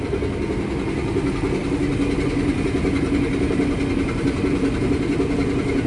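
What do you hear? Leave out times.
Steady low mechanical hum and rumble of a supermarket interior.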